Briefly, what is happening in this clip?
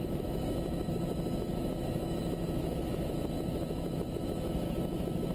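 Helicopter in steady cruise flight: loud, unchanging rotor and engine noise, a deep rumble with a few steady whining tones held over it.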